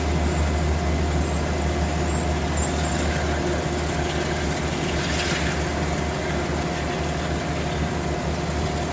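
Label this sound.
diesel locomotive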